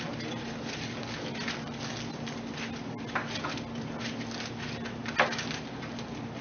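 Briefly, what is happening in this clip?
Irregular paper rustling and page flipping as Bibles are leafed through to find a passage, over a steady low hum.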